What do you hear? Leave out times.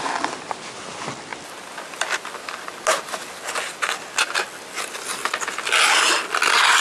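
Cardboard toy packaging being handled and opened: irregular scraping, sliding and tapping of cardboard, with several louder bursts of paper and card rustling.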